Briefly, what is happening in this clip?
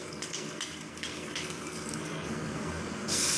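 Sliced garlic sizzling in oil in a steel wok over a gas burner, with the metal spatula clicking against the pan, under a steady low hum.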